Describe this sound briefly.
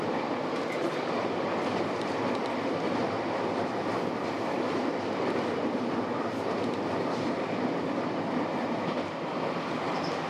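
JR West 223 series electric train running between stations, heard from the driver's cab: a steady rumble of wheels on rail.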